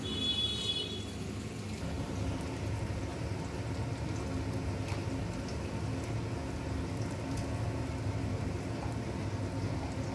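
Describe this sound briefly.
Steady low mechanical hum made of several even tones, like a motor or fan running.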